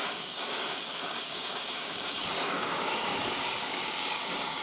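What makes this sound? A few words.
brazing torch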